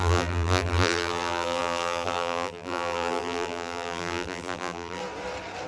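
Grave Digger monster truck's supercharged V8 revving hard, its pitch repeatedly rising and falling as the throttle is worked, with a brief break about two and a half seconds in.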